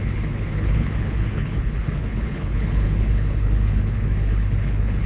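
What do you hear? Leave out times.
2018 Hyundai Elantra GT Sport's 1.6-litre turbocharged four-cylinder, heard through a freshly fitted aFe axle-back exhaust, accelerating hard with the pitch climbing.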